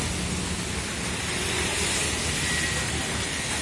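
Steady street traffic noise: a low rumble with an even hiss of tyres on a wet road, and no single event standing out.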